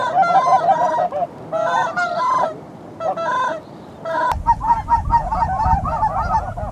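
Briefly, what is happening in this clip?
Canada geese honking and clucking in quick, overlapping calls as a flock comes in over the decoys.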